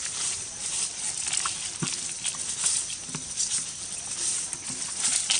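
Baby monkeys scrabbling and climbing on a tree trunk among leafy twigs, with scattered short rustles and taps over a pulsing high hiss.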